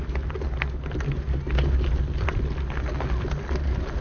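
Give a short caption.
Bicycle rolling along a gravel path: a steady low rumble with scattered clicks and crunches from the tyres and bike.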